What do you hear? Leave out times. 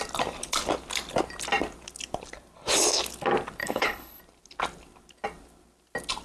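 Close-up eating sounds of braised chicken heads being sucked and chewed: wet smacks, slurps and crunches in irregular clusters.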